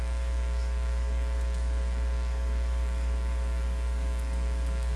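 Steady electrical mains hum with a ladder of even overtones, unchanging throughout.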